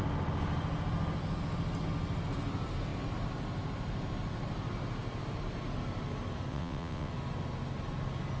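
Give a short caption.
MAN NG 313 articulated city bus heard from on board: its diesel engine runs steadily.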